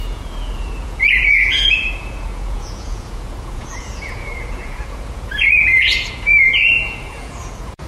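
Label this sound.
bird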